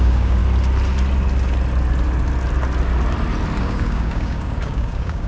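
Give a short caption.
Car engine running steadily with a low hum as the car tows a small motorboat on its trailer up a launch ramp.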